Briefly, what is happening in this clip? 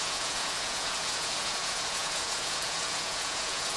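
Diced bacon frying in olive oil in a wok over high heat: a steady, even sizzle, with a range hood fan running underneath.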